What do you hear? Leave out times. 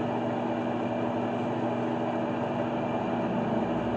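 Wood lathe running at a steady speed, its motor giving a constant hum with several steady tones, while it spins the workpiece as finish is rubbed onto it.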